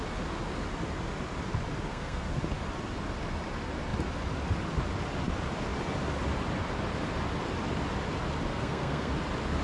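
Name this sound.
wind noise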